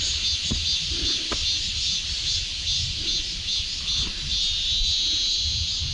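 Summer insects chirring in a steady, high, pulsing chorus, over a low rumble with a few light clicks, typical of a hiker walking on a mountain ridge.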